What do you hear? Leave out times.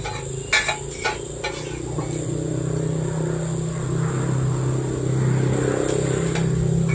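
A steady high-pitched insect drone from the rainforest, with clusters of sharp clinks of metal spoons on plates.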